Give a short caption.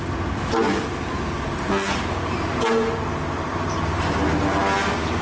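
Heavy diesel flatbed trucks running past in traffic, a low steady engine drone, with horn toots over it.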